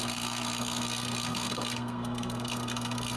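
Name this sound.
microwave oven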